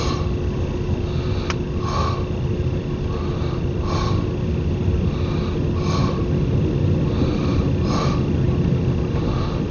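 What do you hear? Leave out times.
Freight train of empty autorack cars rolling past, heard from inside a car.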